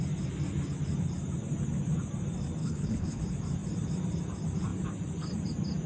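Crickets or similar insects calling: a fast, steady pulsing trill high up at about eight pulses a second, with a second, lower pulsing call that drops in and out, over a low steady hum.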